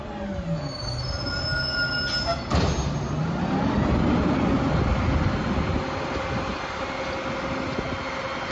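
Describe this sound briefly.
Mack LR garbage truck with a Heil Sierra front-loader body and Curotto-Can arm working its cart route: the diesel engine and hydraulics run with steady whining tones, broken by several sharp bangs of carts being grabbed and dumped.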